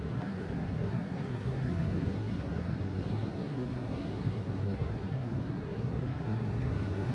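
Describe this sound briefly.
Dense city street traffic: a steady, unbroken rumble of vehicles passing on the road.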